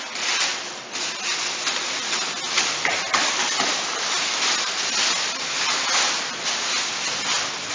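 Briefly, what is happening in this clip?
Paper costume being torn and crumpled.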